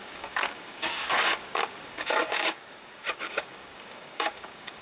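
Polystyrene foam packing tray and parts being handled: foam rubbing and scraping in several short bursts during the first three seconds, then a few light clicks.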